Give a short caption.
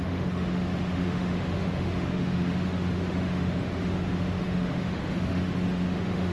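Harbour ferry under way, heard from the stern: a steady low engine drone over the constant rush of the churning propeller wake.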